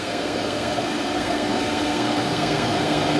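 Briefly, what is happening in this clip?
CNC router spindle and dust-collection suction running steadily while the router cuts grid lines into the spoil board.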